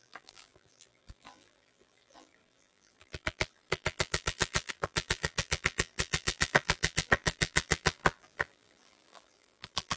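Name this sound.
bamboo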